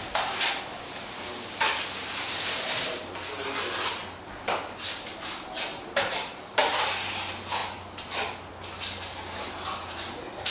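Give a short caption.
Steel plastering trowel scraping across plaster on a wall in long strokes, with short knocks and taps between them.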